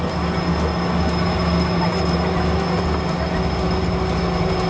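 Fishing boat's engine running with a steady low drone and a thin high whine above it.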